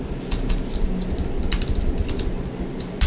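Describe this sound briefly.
Computer keyboard being typed on: irregular, fairly quiet key clicks.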